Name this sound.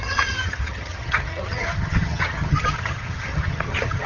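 goat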